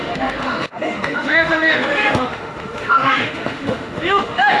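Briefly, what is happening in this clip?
Boys shouting and calling out to each other on a football pitch, several voices overlapping.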